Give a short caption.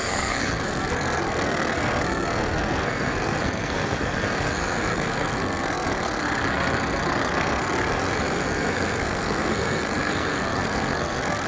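Onboard sound of a Super Cub LP electric RC plane's motor and propeller running, the pitch rising and falling with throttle.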